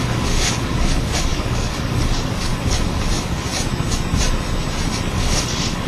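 Felt-tip marker writing on paper, a quick run of short, irregular strokes as letters and numbers are drawn.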